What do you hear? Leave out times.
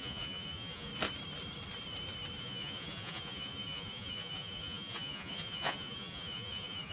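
Stovetop kettle whistling at the boil.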